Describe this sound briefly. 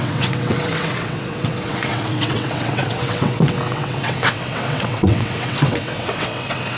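Steady buzzing hum of electrical or mechanical equipment in a boat's engine room, with scattered knocks and thumps from footsteps and handling.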